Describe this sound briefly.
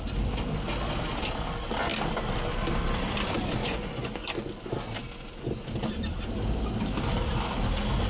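Daihatsu Hijet 660cc mini-truck engine pulling in four-wheel drive with the diff locked over rutted sand, heard in the cab with the cab and loose items rattling and knocking over the bumps.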